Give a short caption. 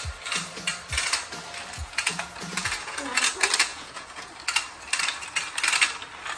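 Battery-powered fishing game toy running, its rotating pond's gears giving a rapid clicking whir.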